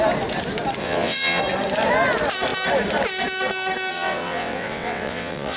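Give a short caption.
Crowd of spectators chattering, with horn blasts cutting through.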